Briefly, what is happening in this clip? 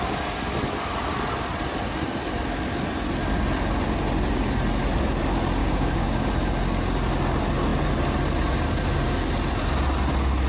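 Suzuki GSX-S750's inline-four engine idling steadily.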